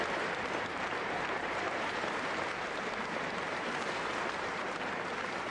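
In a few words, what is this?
applause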